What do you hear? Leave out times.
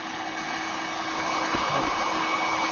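Heat gun running steadily.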